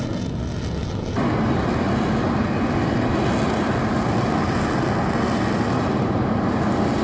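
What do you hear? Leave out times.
Jet engine of an F-35B Lightning II.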